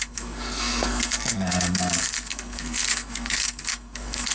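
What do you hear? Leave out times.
YJ ChiLong 3x3 speedcube being turned quickly by hand.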